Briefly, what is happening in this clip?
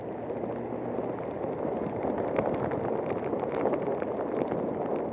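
A car driving on snow-covered streets, with a steady rushing of tyres through slush and snow picked up from the outside of the car.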